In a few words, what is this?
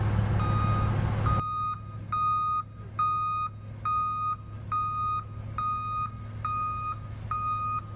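reversing alarm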